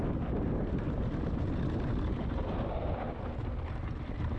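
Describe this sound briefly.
Steady wind noise on the microphone with the rumble of an electric mountain bike riding fast downhill on a dirt trail.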